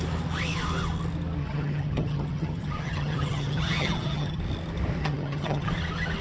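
Boat engine running at a steady low hum, with wind and water noise. Two short rising-and-falling sounds come through, about a second in and again near four seconds.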